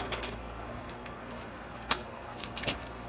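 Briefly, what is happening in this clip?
Scattered light metal clicks and taps.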